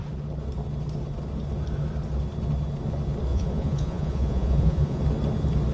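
Rawhide frame drum played softly and continuously, giving a low rumble that slowly grows louder. The skin has gone slack and dull from damp and is just starting to regain its tone as it is warmed by the fire.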